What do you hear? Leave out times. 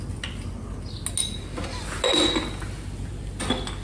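A few clinks of a metal spoon against a jar and bowl.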